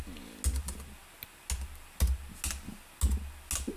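Computer keyboard typing: a handful of short, unevenly spaced keystrokes as a line of code is entered.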